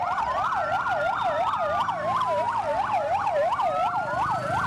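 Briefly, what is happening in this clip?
Several fire engine sirens sounding at once.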